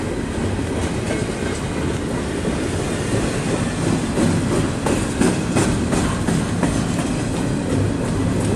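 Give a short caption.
BNSF double-stack container train's well cars rolling past at close range: a steady rumble of steel wheels on rail.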